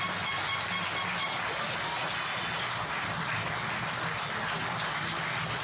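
Small crowd applauding steadily, a dense wash of clapping.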